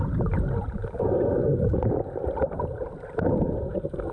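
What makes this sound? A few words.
water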